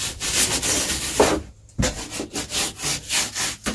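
Japanese pull saw cutting insulation along the base of a wall: one long stroke, then a run of quick short strokes, about three a second.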